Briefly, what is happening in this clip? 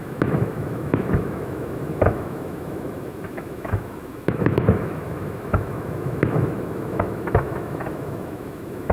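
Aerial fireworks display: shells bursting in sharp bangs at irregular intervals, sometimes several in quick succession, over a steady low rumble.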